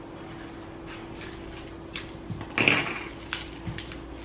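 Kitchen handling sounds: a few light knocks and clatters of objects being moved on a counter, the loudest about three seconds in, over a steady low hum.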